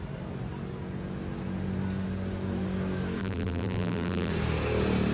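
A motor vehicle's engine running amid road noise, a low steady hum that grows louder over the last few seconds, then the recording cuts off abruptly.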